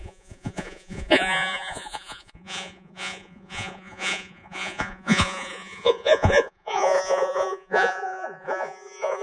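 A dog howling in long wavering calls over the last three seconds. Earlier, short sharp sounds come about twice a second.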